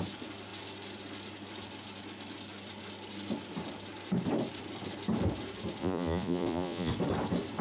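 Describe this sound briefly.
Samsung front-loading washing machine tumbling its drum, the loose plastic detergent drawer inside knocking and clattering irregularly against the drum over a steady motor hum.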